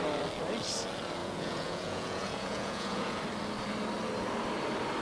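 Several BriSCA F1 stock cars' V8 engines running hard together as the cars race round a shale oval, a steady mix of engine notes, with a brief hiss about half a second in.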